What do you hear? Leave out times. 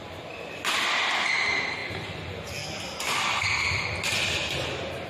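Badminton rackets striking a shuttlecock in a doubles rally.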